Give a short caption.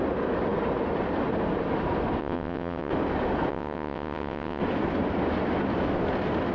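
Cars of a Union Pacific mixed freight train rolling across a steel truss bridge: a steady rolling rumble.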